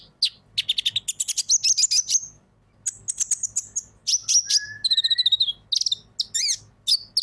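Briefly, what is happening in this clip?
Male Van Hasselt's sunbird (kolibri ninja) singing.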